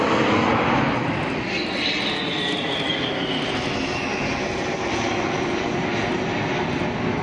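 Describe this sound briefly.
Avro Vulcan bomber's four Rolls-Royce Olympus jet engines roaring in a low pass overhead.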